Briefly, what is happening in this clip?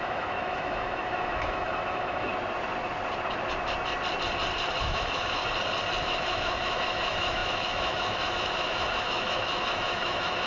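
Large engine lathe running with a bronze blank spinning in the chuck while a single-point tool takes a facing cut on it.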